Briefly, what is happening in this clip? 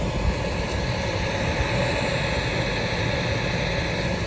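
Steady low room noise.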